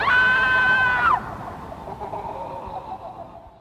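A long, high-pitched scream that glides up, holds one steady pitch for about a second and drops away, followed by a fainter trailing sound that fades out.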